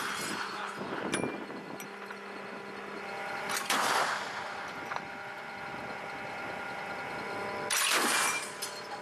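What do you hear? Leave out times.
30 mm chain gun firing on a range.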